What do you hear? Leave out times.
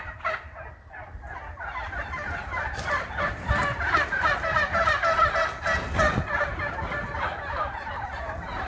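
A flock of wild turkeys calling together at the roost, many short calls overlapping in a rapid, continuous chatter.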